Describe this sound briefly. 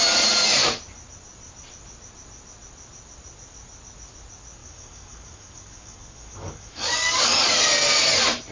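Cordless drill/driver driving screws through the door hinges into plywood.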